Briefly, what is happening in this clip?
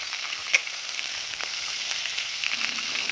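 Hot oil sizzling and crackling steadily as marinated whole quail deep-fry in a steel pot.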